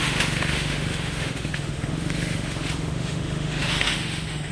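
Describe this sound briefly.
A steady low hum like a distant motor.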